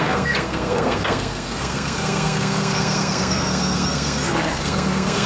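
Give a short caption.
1993 Ford F700's 7.0L V8 gas engine starting and being revved several times, rising and falling in pitch.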